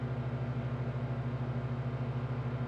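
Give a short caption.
RBG 712 blade grinder's motor running with a steady hum.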